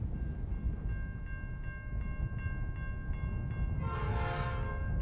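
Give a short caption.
Strong wind buffeting the microphone as a pair of 81 class diesel locomotives on an empty grain train approach from a distance, with a steady high whine from the locomotives throughout.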